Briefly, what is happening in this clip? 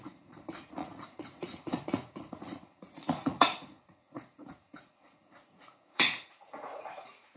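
A fork stirring and scraping through flour and lumps of frozen butter in a stainless steel bowl.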